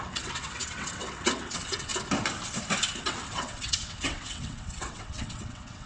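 Demolition debris from a high-reach demolition excavator's attachment biting into the top of a concrete building: irregular cracking, crunching and clattering of concrete and rubble, with the loudest cracks about one and three and a half seconds in. A steady low rumble lies beneath.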